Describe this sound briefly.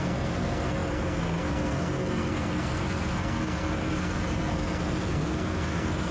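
Supercharged burnout car's engine held at steady high revs through a long burnout, heard from inside the cab.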